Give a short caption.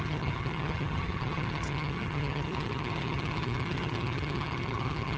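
Motor Sich walk-behind tractor's small air-cooled single-cylinder petrol engine running steadily under load as the machine drives forward.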